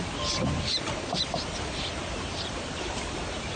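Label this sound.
bird chicks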